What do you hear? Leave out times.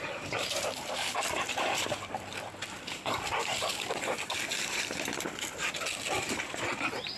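A beagle and a black dog play-wrestling at close quarters: irregular scuffling and panting with short dog whimpers and mouthing noises.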